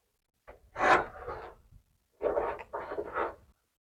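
A car hood being released and lifted open: two spells of faint metal scraping and rubbing, one about a second in and a longer one in the second half.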